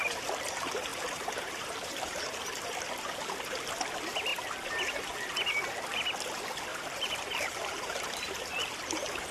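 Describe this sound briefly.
A steady rushing background like trickling water.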